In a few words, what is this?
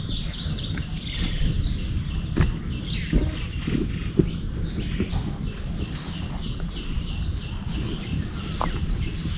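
animal chirps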